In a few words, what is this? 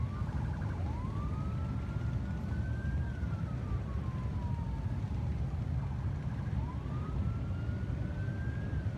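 motorcycle convoy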